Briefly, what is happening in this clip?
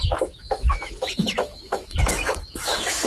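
A mixed flock of young backyard chickens clucking softly, many short calls overlapping steadily. A few low thumps come through.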